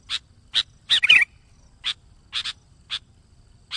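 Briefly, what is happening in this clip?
Sooty-headed bulbul (kutilang) calling.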